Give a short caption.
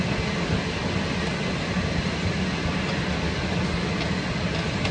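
Long, steep escalator in a Washington DC Metro station running: a steady mechanical hum with a fast, low rattle.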